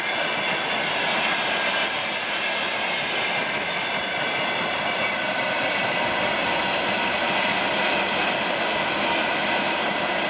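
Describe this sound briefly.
A freight train of railway tank cars rolls past at speed: a steady rolling noise of steel wheels on rail, with clickety-clack over the rail joints and a steady high whine of several tones from the wheels.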